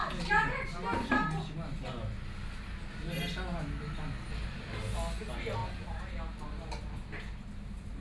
上海浦東新區 - In the ramen shop
In the ramen shop, Binaural recording, Zoom H6+ Soundman OKM II
Shanghai, China, 21 November 2013, ~12:00